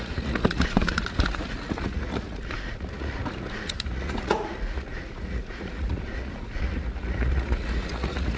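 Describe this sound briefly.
Santa Cruz Bronson mountain bike riding down a rocky technical trail: tyres rolling and scrabbling over dirt and rock, with the bike rattling and knocking over frequent impacts.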